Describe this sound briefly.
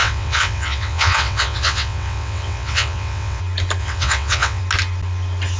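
Keystrokes on a computer keyboard typing a web address, in short irregular runs of clicks with pauses between, over a steady low hum.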